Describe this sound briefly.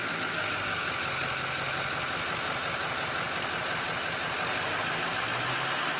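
Ford 6.0L Power Stroke V8 turbo diesel running on a newly fitted KC Stage 2 upgraded turbo.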